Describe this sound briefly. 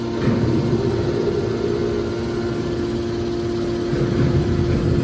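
Hydraulic power unit of a scrap-metal baler, an electric motor driving a hydraulic pump, running with a steady hum.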